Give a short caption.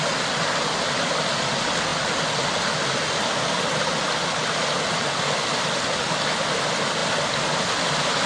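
Mountain stream running steadily, an even, unbroken rush of water.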